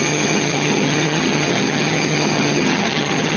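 Moscow Metro 81-760 Oka train pulling out of the station: a loud, steady running noise of its wheels on the rails and its traction drive as the cars pass and move off.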